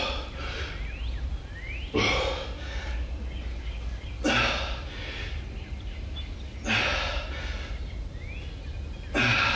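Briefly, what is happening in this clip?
A man breathing out hard with each exercise rep.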